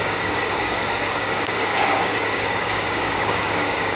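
Steady static hiss from a spirit box sweeping radio stations, with a faint hum under it and one sharp click a little before midway.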